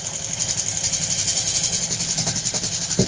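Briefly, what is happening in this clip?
Washing-machine motor running off a 12-volt lithium battery, spinning a three-blade propeller in air on a long PVC-pipe shaft: a steady whirring hiss with a fast, even flutter.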